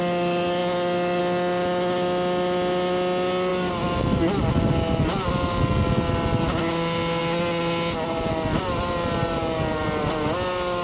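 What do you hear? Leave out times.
Onboard a 1995 Yamaha TZ250 racing motorcycle, its two-stroke twin engine running at high revs.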